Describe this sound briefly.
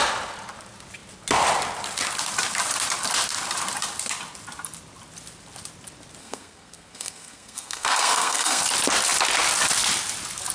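Dead wood snapping and cracking, with one loud crashing rustle of branches, as dead branches are broken and pulled out of forest deadfall.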